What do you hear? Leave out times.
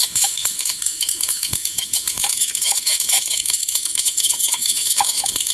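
A stirring rod rapidly clinking against the sides of a glass dish as a cold-cream emulsion (oil phase into water phase) is stirred vigorously. Two spells of fast clicking.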